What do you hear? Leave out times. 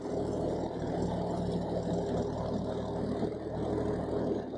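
Fiat 480 tractor's three-cylinder diesel engine running steadily under load while ploughing.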